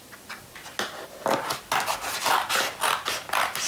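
Scissors cutting a sheet of drawing paper in a quick run of short snips, about two or three a second, starting after a sharp click about a second in.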